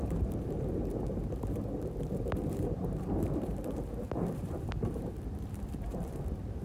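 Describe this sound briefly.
Truck with a front-mounted snow plow pushing snow: a steady low rumble of the truck running and the blade scraping through snow, with scattered sharp knocks.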